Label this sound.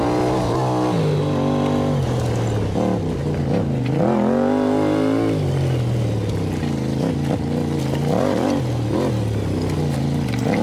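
motorcycle engine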